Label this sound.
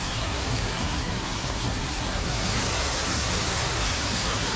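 waterfall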